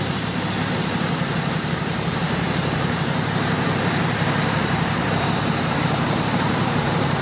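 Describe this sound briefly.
Diesel engine of a 2007 Pierce Quantum fire engine (pumper) running steadily as the truck pulls slowly out of its station bay.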